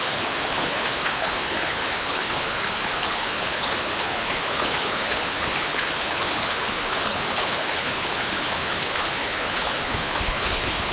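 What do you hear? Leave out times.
Steady rain falling, an even hiss with scattered louder drops.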